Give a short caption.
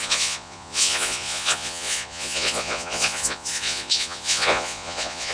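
Sheet of origami paper crinkling and crackling as fingers pinch its creases around a triangle to form a sink fold: soft, irregular crackles and clicks.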